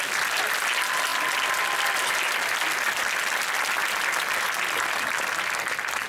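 Large stadium crowd applauding, loud and steady, then dying down near the end.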